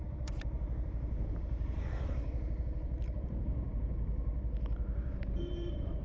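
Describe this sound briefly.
Yamaha FZS V3's single-cylinder engine running steadily while riding on the road, with wind and traffic noise.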